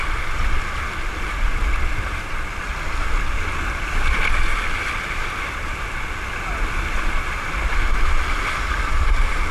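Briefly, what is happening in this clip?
River water rushing and splashing around an inflatable raft running shallow riffles, with gusty low buffeting of wind on the microphone.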